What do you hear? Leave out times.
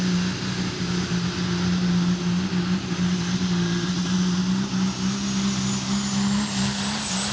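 Super stock diesel four-wheel-drive pulling truck's turbocharged diesel engine at full throttle under load, its engine note holding steady.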